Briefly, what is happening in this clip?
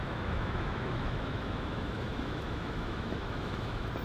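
Steady city street ambience: traffic noise from the road beside the canal, with wind buffeting the microphone.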